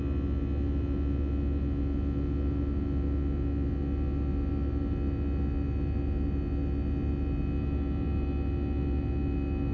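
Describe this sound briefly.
Steady jet engine noise of an AirAsia Airbus A320-family airliner heard inside the cabin beside the wing, during the climb after takeoff. It is a deep, even rumble with several steady whining tones above it.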